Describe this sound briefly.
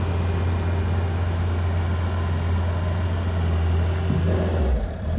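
The diesel engine of a Bobcat T650 compact track loader runs steadily.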